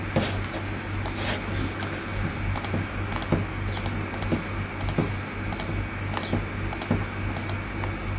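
Keystrokes on a computer keyboard, about two sharp clicks a second and unevenly spaced, over a steady low hum: the midpoint of the next bisection step being worked out.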